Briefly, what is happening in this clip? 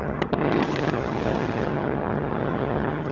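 A distant high-explosive blast on a hillside.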